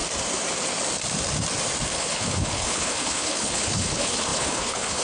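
Sausages and meat sizzling on a charcoal grill: a steady, soft hiss, with a short click about a second in.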